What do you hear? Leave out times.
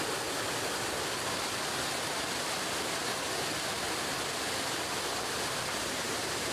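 Steady rush of a waterfall and the rocky stream below it.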